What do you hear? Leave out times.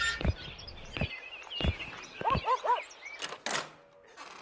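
Birds chirping.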